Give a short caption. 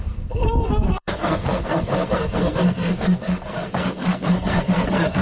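A hand saw cutting through the body of an acoustic-electric guitar in quick, even back-and-forth strokes.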